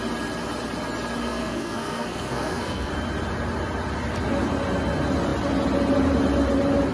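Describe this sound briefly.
Richpeace two-beam, double-head automatic sewing machine running.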